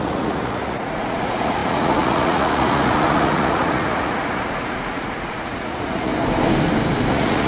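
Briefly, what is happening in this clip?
Surf from a rough sea breaking on a beach.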